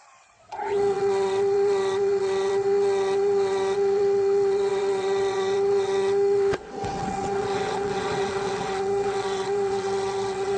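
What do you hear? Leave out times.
Mac Afric bench grinder running with a steady motor hum, its wheel spinning at speed, with a rough rubbing layer as a steel part is held against the wheel.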